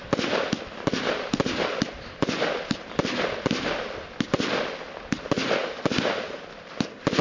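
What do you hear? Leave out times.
Magnum Triple X 281-shot firework cake firing shot after shot in quick succession, launches and aerial bursts overlapping.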